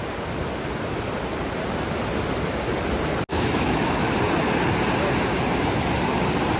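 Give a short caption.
Rushing white water of a rocky stream running high after heavy rain.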